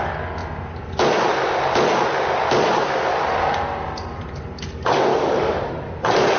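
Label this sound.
handgun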